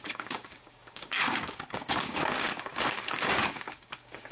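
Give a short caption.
Clear plastic outer bag of an MRE ration being torn open by hand: scattered sharp crackles of the plastic tearing.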